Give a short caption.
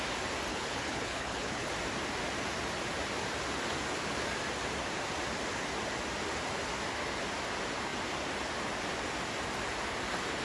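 Ocean surf breaking on the beach.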